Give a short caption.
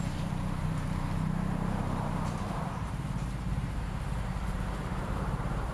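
2009 Suzuki Burgman 650 scooter's parallel-twin engine idling steadily.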